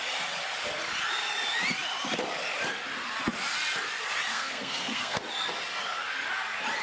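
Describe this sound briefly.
Several electric radio-controlled trucks racing on a concrete floor: a high motor whine that rises and falls with the throttle over the hiss of tyres, with a few sharp knocks of the trucks hitting each other, the ramps or the floor.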